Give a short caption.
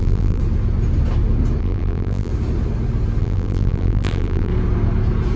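Dublin Bus AX615 double-decker's diesel engine and drivetrain, heard from inside the bus as it drives: a steady low rumble with road noise.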